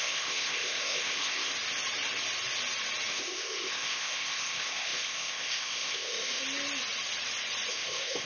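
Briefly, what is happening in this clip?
A steady hiss from a pot of vegetable curry cooking on the stove. Faint voices murmur in the background.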